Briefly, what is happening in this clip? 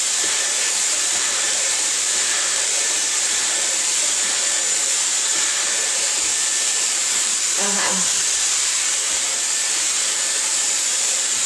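Dyson hot-air styling brush running steadily as it smooths hair: a constant rush of air with a thin, high motor whine.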